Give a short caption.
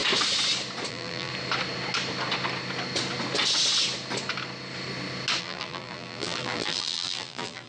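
Automatic perfume filling machine running.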